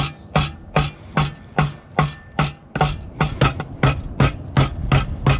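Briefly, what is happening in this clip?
Draw knife scraping bark off a log, stroke after stroke.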